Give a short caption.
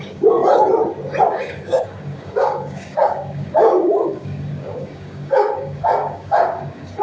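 Shelter dogs barking repeatedly in runs of short barks with brief pauses between, over a steady low hum.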